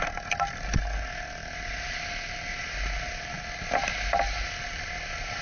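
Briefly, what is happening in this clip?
Sharp knocks and clicks in three short groups over a steady hum.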